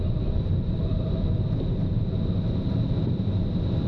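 Steady rush of air over a glider in flight, heard from inside the cockpit as an even, low rumble.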